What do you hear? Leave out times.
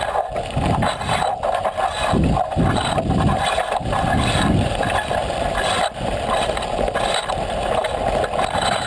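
Bicycle rolling over a rough gravel and rock trail, heard through a camera mounted on the bike.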